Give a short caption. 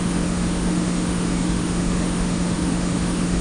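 Steady low hum with an even hiss, a background noise floor with no distinct sound event.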